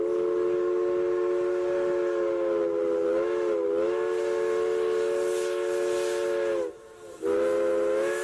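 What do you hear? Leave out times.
Western Maryland 1309's Pennsylvania Railroad three-chime steam whistle blown in four blasts: long, long, short, long, with a few quilled dips in pitch.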